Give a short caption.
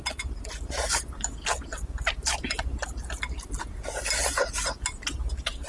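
Wooden chopsticks clicking and scraping against a ceramic rice bowl as rice is shoveled in, with chewing between the clicks. A steady low hum runs underneath.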